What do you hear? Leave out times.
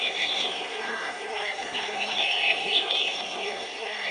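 Songbirds chirping by a railway line, many short falling chirps coming in busy runs. Just before.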